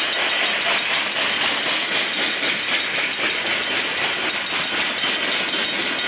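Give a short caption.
Freight train's boxcars and tank cars rolling past close by: a steady rolling noise of steel wheels on rail.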